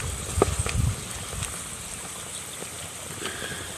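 Wood cooking fire crackling faintly under a pot of crabs, a few short pops over a steady low hiss, with a low rumble in the first second or so.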